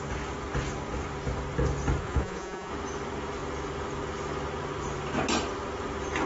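Rice tipped from a plastic bag into a pot of broth: soft rustles and a few short knocks, the loudest cluster about one and a half seconds in and one sharp click about five seconds in, over a steady low hum.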